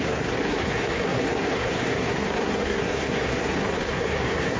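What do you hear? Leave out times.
A steady mechanical hum with a constant tone and hiss, like a motor running evenly, unchanged throughout.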